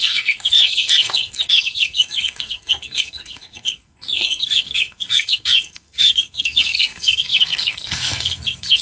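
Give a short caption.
A brood of chicks peeping, many short high-pitched cheeps overlapping almost without a break, with a couple of brief lulls.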